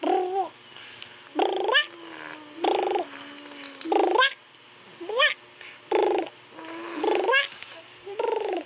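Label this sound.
voice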